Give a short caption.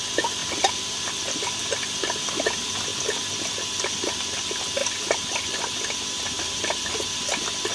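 Air-lift pond filter bubbling: a steady hiss of water and air with frequent small, irregular plops and gurgles.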